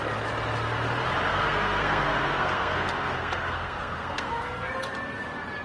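A motor vehicle passing by, its engine and road noise swelling to a peak about one and a half seconds in and then slowly fading.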